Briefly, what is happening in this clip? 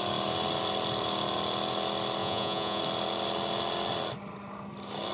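Sewing machine running steadily at speed, stitching free-motion embroidery on cloth in a hand-held hoop.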